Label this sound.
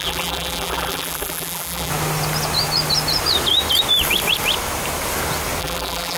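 bird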